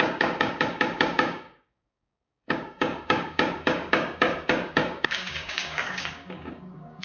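Rapid hammer blows on metal, about four to five a second, each one ringing. The hammering stops for under a second about 1.5 s in, then resumes and tails off into softer, less regular knocks near the end.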